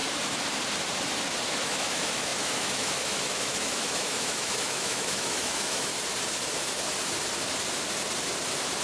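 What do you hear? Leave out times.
Waterfall pouring over rocks into a plunge pool, with water rushing down a rocky stream: a steady, loud rush of falling water.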